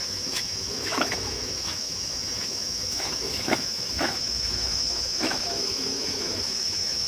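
A steady, high-pitched chorus of insects, with a few short clicks scattered through it.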